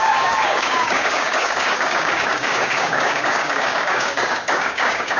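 Crowd applauding, a dense steady clapping, with a high voice crying out near the start.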